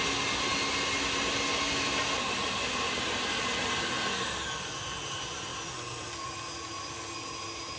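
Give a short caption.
Stand mixer motor running steadily as its wire whisk beats egg whites into an Italian meringue.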